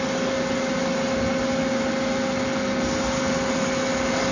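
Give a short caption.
Hwacheon Hi Eco 31A CNC lathe powered up, giving a steady machine hum made of several steady tones.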